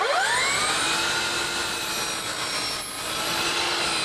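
DeWalt FlexVolt 120V brushless sliding miter saw's motor and blade spinning up right at the start, then running at full speed with a steady whine. The whine starts to wind down right at the end.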